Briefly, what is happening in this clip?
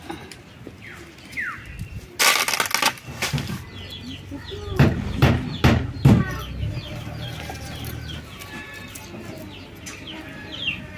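A few sharp knocks and clatters.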